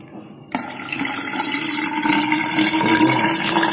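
Water poured from a tin into the tall tube of a model rain gauge, a steady stream splashing down inside it, starting suddenly about a second in.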